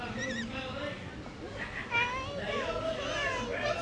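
Crowd chatter in a waiting line, with several overlapping voices including high-pitched children's voices.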